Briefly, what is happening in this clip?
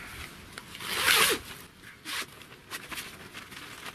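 Zipper on a nylon umbrella-shelter curtain door being opened.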